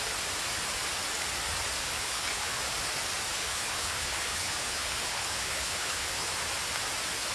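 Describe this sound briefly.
Steady, unbroken hiss of even noise like heavy rain, the same from start to finish.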